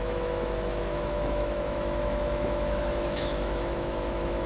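Steady mechanical hum with a few steady tones from a powered-up Okuma MILLAC-468V vertical machining center and its auxiliary units. A brief hiss about three and a half seconds in.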